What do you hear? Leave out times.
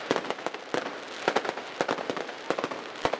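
Fireworks going off in quick succession.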